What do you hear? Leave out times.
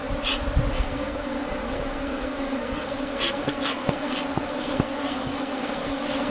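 Steady, even buzzing of a large cluster of honeybees massed on open comb and around a hive box.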